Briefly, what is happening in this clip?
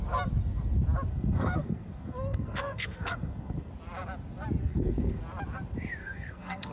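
A flock of Canada geese on the water honking, many short calls overlapping throughout, over a low steady rumble.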